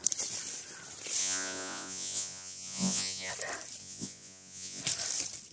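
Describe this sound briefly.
Dry grass and stems rustling and crackling close to the microphone, with small irregular snaps and scrapes as a knife cuts a saffron milk cap mushroom out at its base.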